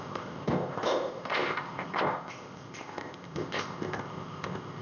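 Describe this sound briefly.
Hollow plastic surprise-egg capsules clacking and knocking on a tabletop as they are handled and pulled apart.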